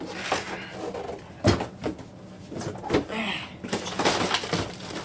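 Cardboard box handling: a large inner cardboard tray scraping and knocking as it is slid out of a toy box, with plastic wrapping rustling, in irregular scrapes and knocks.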